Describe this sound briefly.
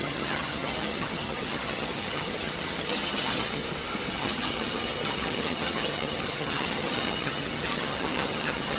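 Container freight train hauled by a Korail Hyundai Rotem–Toshiba electric locomotive passing close by. A high tone falls in pitch as the locomotive goes by.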